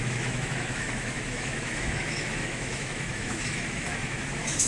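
Steady low hum and background noise of a busy airport departure gate.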